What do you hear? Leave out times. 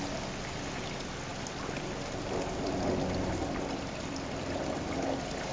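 Steady splashing of water pouring into a garden pond, with koi now and then splashing at the surface as they take floating food pellets.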